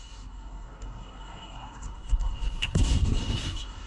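Low steady hum in the truck cab, then rustling and clicks as the camera is handled and moved, with one sharp knock about three seconds in as it is set in place.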